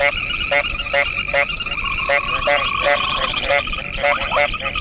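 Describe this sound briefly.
Frogs of several kinds calling in a chorus. A few long calls open it.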